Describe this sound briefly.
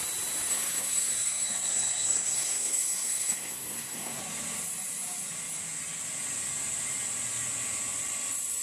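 Bandsaw running with a steady high-pitched whine as its blade cuts a curved piece of wooden board, the sound dipping briefly now and then as the feed changes.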